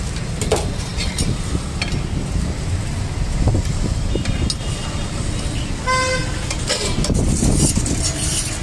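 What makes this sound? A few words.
traffic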